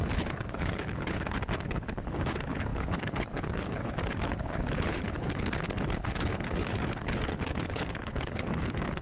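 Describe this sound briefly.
Steady wind noise on the microphone of a camera riding on a moving BMW maxi-scooter, over the running engine and road noise of the scooter.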